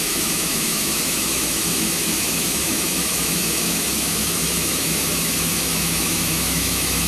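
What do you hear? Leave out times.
High-pressure water spray from a Petit Accutrac 360-I touchless car wash hissing against the car.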